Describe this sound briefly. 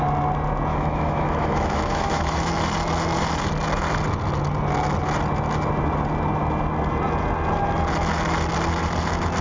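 Rally car's engine at full stage speed, heard inside the cabin.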